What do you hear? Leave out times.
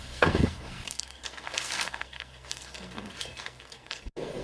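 Metal tongs scraping and clinking on a cast-iron pot-lid griddle as oil is rubbed into it with a paper towel to season it, over the steady hiss of a portable gas burner. A handful of sharp clinks stand out, a few of them ringing briefly.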